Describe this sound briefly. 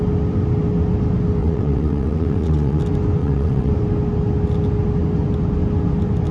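Steady cabin noise inside an Airbus A319 on descent.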